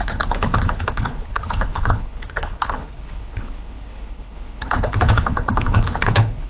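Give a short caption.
Typing on a computer keyboard in quick runs of keystrokes: four bursts.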